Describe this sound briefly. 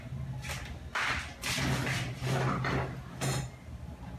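Scattered clicks, knocks and rattles of hard plastic parts from a Kärcher K2 pressure washer's pump head being handled, pushed apart and set down on a work surface.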